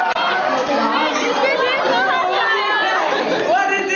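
A group of people talking over one another in excited chatter, mixed with laughter.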